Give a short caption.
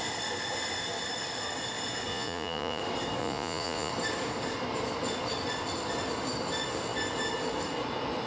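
A tram running through a concrete tunnel, heard from inside: a steady rolling rumble of steel wheels on the rails.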